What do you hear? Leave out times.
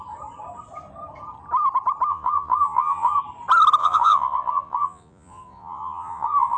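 Zebra doves (perkutut) cooing one after another, several birds calling against each other.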